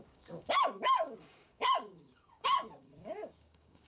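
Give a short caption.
Laika puppies yapping in quick runs of short, high barks, with brief pauses between the runs.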